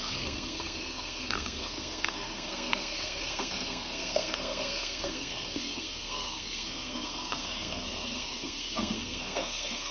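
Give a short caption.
Water running steadily from a kitchen faucet into a stainless-steel sink, a continuous rush, with a few faint knocks now and then.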